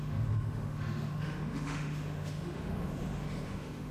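Steady low hum of machinery in a brewery tank cellar, with a few faint footsteps and knocks as people walk past the stainless-steel tanks.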